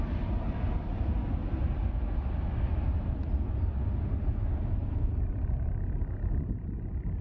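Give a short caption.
Airbus A330 twin-jet's engines at takeoff power as the airliner climbs out just after lift-off: loud, continuous jet noise with a deep rumble, its tone sliding in pitch as the aircraft passes and draws away.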